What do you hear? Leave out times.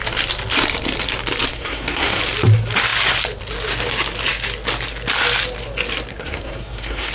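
Trading-card pack wrappers crinkling and tearing as packs are ripped open and handled, in a run of uneven rustles.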